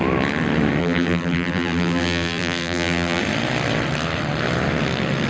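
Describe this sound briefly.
Several dirt bike engines racing, revving up and down in repeated waves as the bikes accelerate and pass.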